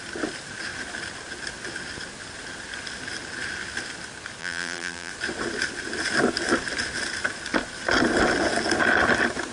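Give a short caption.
Lace monitor moving over dry leaf litter close to the camera: irregular crackling rustles and scrapes.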